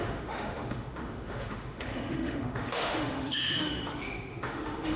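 A sharp knock about three and a half seconds in, followed by a brief high ringing, with another knock just before it.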